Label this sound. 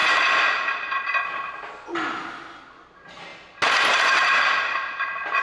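barbell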